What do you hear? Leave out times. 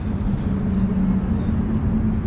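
A motor vehicle's engine running with a steady low hum.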